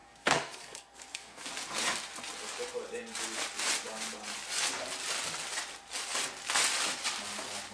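Clear plastic bag crinkling and rustling in irregular bursts as a long artificial pine garland is worked out of it, with one sharp snap of the plastic about half a second in.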